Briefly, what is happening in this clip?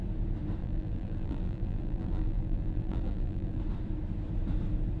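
Interior sound of the KiHa 40-820 diesel railcar under way: the steady drone of its original, non-direct-injection DMF15HSA diesel engine, still in torque-converter drive rather than direct drive, with faint clicks from the rail joints.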